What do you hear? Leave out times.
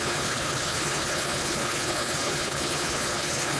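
A steady, loud mechanical drone with a hiss over it, unchanging throughout.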